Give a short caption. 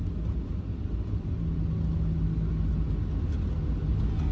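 Cabin noise of a Boeing 737-800 rolling out on the runway after touchdown, ground spoilers up.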